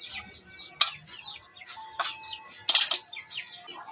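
Chickens chirping and clucking repeatedly, with a few sharp metal clanks from a wrench on a scooter's CVT clutch assembly; the loudest clank comes about three seconds in.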